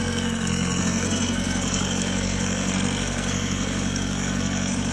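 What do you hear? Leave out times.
Small four-cylinder diesel engine on a test stand being revved up and down several times.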